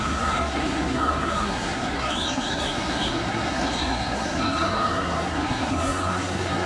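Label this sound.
backup alarm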